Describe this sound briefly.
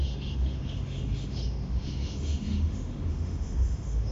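Violet carpenter bee buzzing at a flower.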